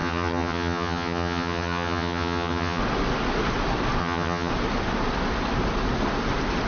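Steady, even hiss with no distinct events.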